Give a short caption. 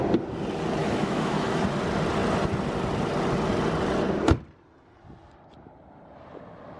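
Audi A4's TFSI turbocharged four-cylinder petrol engine, fitted with an open cone air filter, idling steadily with the bonnet open.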